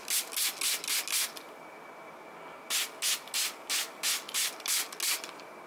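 Small hand-held pump spray bottle misting water, pumped in quick strokes about three a second. A run of about seven sprays is followed by a short pause, then about eight more.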